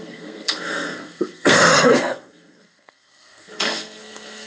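A man coughing: one loud, harsh cough about two seconds in and a shorter second cough near the end, over a faint steady hum.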